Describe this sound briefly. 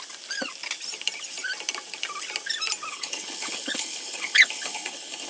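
Stir-frying in a nonstick wok.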